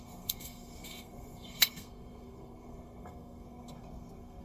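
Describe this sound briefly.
A few sharp, isolated clicks over a faint steady hum.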